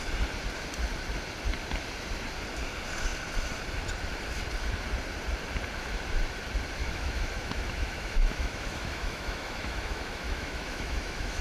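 Wind buffeting the microphone in low gusts over a steady wash of surf, with one louder bump about eight seconds in.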